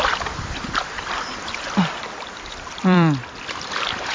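Shallow seawater washing and foaming over reef rocks, with a sharp splash near the end as a hooked tripletail is lifted out of the water. A person's short voice sound, falling in pitch, about three seconds in.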